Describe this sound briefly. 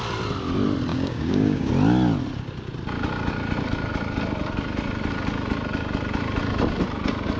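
Dirt bike engines.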